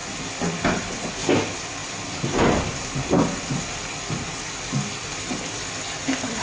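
A pan of tomato and crab sauce with white wine reducing, simmering with a soft sizzle on a gas hob, while about seven sharp knocks and clinks sound, the loudest about two seconds in.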